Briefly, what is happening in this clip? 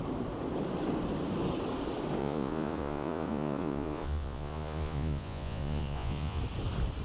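Atlantic surf surging and breaking over shoreline rocks, with wind buffeting the microphone; the wash swells and eases in waves.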